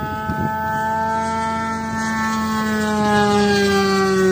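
Radio-controlled model Corsair plane flying overhead, its motor and propeller giving a steady high whine that slowly drops in pitch and grows louder toward the end as it passes.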